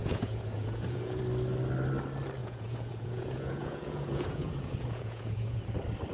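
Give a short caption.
Outboard motor of an inflatable boat running under way, its pitch rising and dipping slightly, over wind and water noise.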